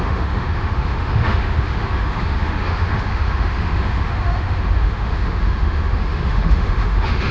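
Fire engine's diesel engine running, heard from inside the cab as it drives slowly off the ferry down the loading ramp: a steady low rumble with a few light knocks.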